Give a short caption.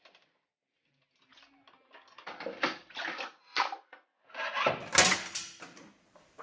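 Metal safe deposit boxes being pulled out and handled: a string of metal scrapes and clanks.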